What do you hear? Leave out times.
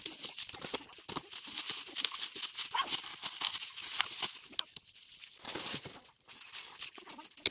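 Hands working on solar panels: cardboard rustling and scattered clicks and knocks of small metal hardware as connector braces are fastened to the panel frames with screws and wing nuts.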